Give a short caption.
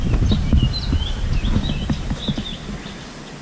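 Outdoor ambience of a moving handheld camera: a low wind rumble on the microphone and scattered knocks from handling, with faint bird chirps.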